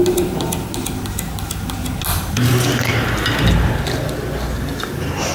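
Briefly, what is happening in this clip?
Handling noise at a workbench.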